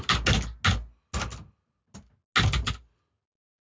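Computer keyboard keys clicking as a short name is typed: about a dozen quick, irregular keystrokes, with a pause of about a second near the middle.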